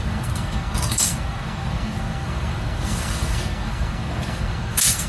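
Small clinks and rustles as accessories are taken off, then a short sharp rustle, the loudest sound, about five seconds in as a hat is lifted off the head; a steady low rumble underneath.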